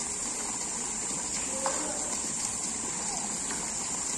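Small fountain jet splashing steadily back into its stone pool, a constant hiss of falling water, with faint voices over it.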